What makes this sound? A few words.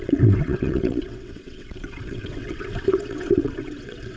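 underwater water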